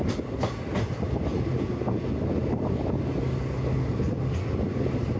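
Vasco-da-Gama–Velankanni Express passenger coach running along the track, heard from its open window. A loud, steady rumble of wheels on rail carries a low hum, with scattered sharp clicks from the wheels over the track, most of them in the first second.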